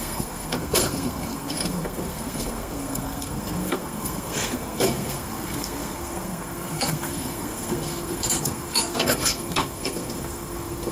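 Sharp metal clanks and clinks of steel locking pliers and a ribbed steel rod knocking against a bench vise as the rod is gripped and bent. There is a single knock about half a second in, another near the middle, then a quick flurry of clinks near the end, over a steady low hum.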